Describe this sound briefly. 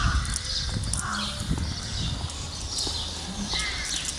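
Birds calling: short harsh calls repeating several times, with higher chirps between them, over a low rumble.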